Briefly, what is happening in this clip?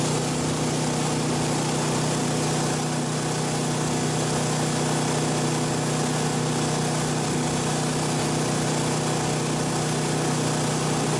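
Motorboat engine running steadily at speed, a constant even drone under a rushing hiss of wind and water.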